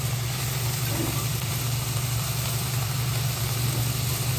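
Chopped vegetables sizzling on a hot steel hibachi griddle as they are stirred with a spatula, over a steady low hum.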